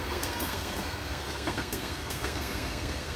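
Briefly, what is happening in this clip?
Freight train of Norfolk Southern covered hopper cars rolling past at close range: a steady rumble of steel wheels on rail, with irregular clicks and clacks as the wheels cross rail joints.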